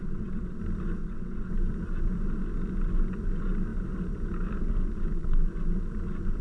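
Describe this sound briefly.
Steady rumble of wheels rolling over wet paving, mixed with wind on the microphone.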